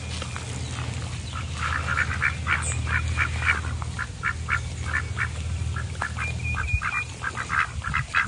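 Ducks quacking: a long run of short quacks in quick succession, beginning about one and a half seconds in.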